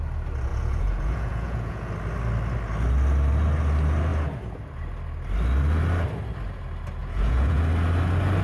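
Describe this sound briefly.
CASE 1150E crawler dozer's diesel engine working as it pushes up pine stumps, its steady note swelling under load and easing off several times as the blade bears on and backs off.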